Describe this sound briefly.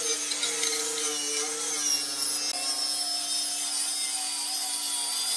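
Power tools working pine boards in separate runs, each with a steady motor drone.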